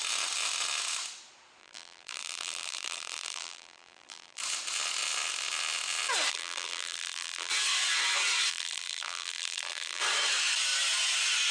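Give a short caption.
MIG welder crackling and buzzing as it lays welds on the sheet-steel front apron and radiator core support.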